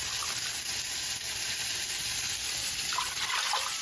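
Water being poured from a plastic measuring jug into a pot of chicken masala, then soaking water drained off soaked basmati rice into the jug: a steady pouring splash.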